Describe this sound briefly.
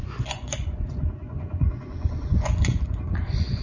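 Ceiling fan running on high speed, the air from its blades making an uneven low rumble on the microphone.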